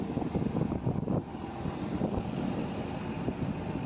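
Wind buffeting the microphone over the steady road and engine noise of a moving vehicle.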